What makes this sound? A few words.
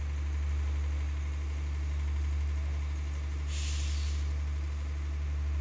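diesel train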